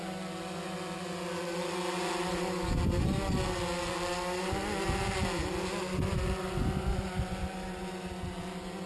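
DJI Phantom 3 Advanced quadcopter's motors and propellers buzzing as it hovers and manoeuvres, the pitch shifting slightly as it moves. Low rumbling bursts hit the microphone, the strongest about three seconds in.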